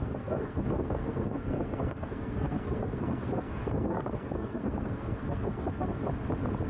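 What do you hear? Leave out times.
Wind buffeting the microphone in gusts, over a faint steady hum from the coaster ship's engine as it steams along.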